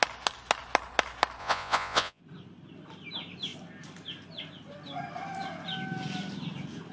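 A single person clapping steadily, about four claps a second, stopping suddenly about one and a half seconds in. Then chickens in the background, short high clucks with a rooster crowing around the middle.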